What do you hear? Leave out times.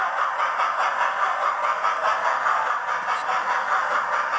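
Model railway locomotive running on the layout's track: a steady mechanical running sound with a fast, even pulse.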